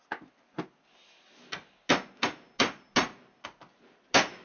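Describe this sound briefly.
Wooden mallet knocking a steel rod through a power-drill gear housing to drive out a shaft or bearing.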